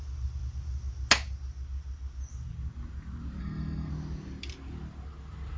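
A sharp click about a second in and a lighter click near the end, from a tool working the spring clip on a coolant hose at the thermostat housing, over a steady low hum.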